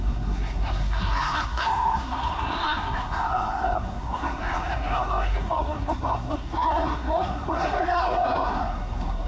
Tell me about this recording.
campo s. pietro, castello, venezia